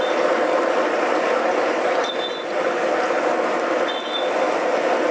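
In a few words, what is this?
deep frying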